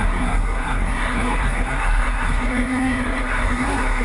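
Toyota Tacoma pickup's engine held at high revs while driving through snow, a steady note that rises slightly in pitch.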